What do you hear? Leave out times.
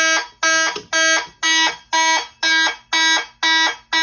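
Fire alarm horns sounding in alarm during a system test.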